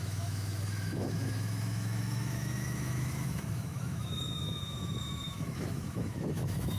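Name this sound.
motorcycle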